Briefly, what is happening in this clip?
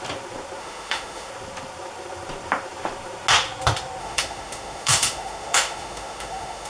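Wood fire burning in a wood stove, crackling with irregular sharp pops.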